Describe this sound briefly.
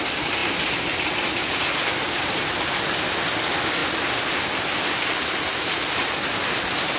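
Multicrop thresher running steadily while shelling maize cobs: a loud, continuous mechanical din from the machine and its grain.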